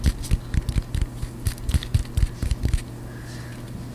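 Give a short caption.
Handling noise on the camera microphone.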